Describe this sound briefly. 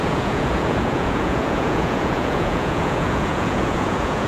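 Rushing water, a steady and even rush with no breaks.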